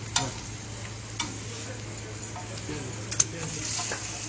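Hot oil sizzling in a small iron frying pan, with a few sharp metal clinks of a steel spatula against the pan, the loudest about three and a half seconds in. A steady low hum runs underneath.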